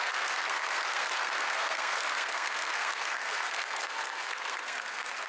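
A large audience applauding: many hands clapping at once in a dense, steady patter that eases slightly toward the end.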